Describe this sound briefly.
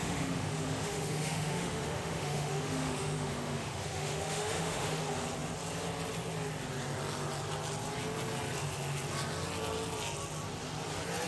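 Several winged dirt-track sprint cars racing around the oval together, their engines rising and falling in pitch as they go off and on the throttle through the turns and down the straights.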